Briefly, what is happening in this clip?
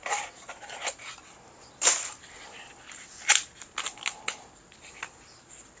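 Hands handling a cardboard box and a plastic printer part: irregular clicks, taps and rustles.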